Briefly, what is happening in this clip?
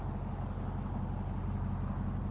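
Truck engine running steadily at one even pitch, with no revving.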